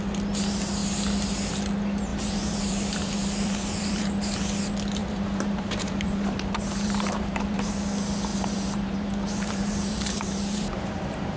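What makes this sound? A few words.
spray paint can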